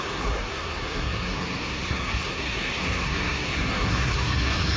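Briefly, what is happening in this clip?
Heavy diesel dump-truck engines running as a loaded Volvo A40G articulated hauler moves over sand.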